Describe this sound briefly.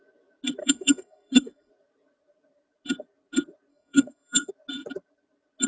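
A run of sharp clicks and taps, about twenty in all, coming in small irregular clusters with short pauses between them.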